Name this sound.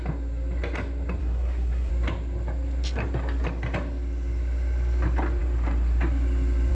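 excavator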